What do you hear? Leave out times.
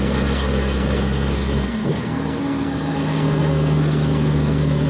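Cummins N14 diesel truck engine running under way, heard from inside the cab.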